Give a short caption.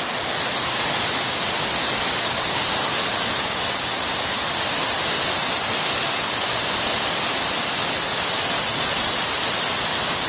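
Fountain water jets and a water curtain pouring down a stone wall, splashing with a steady, even hiss.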